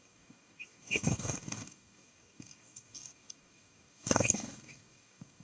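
Two short bursts of crackling rustle, about a second in and again about four seconds in, with faint scattered clicks between and after: a great tit feeding at a platform feeder, pecking at seeds and lard.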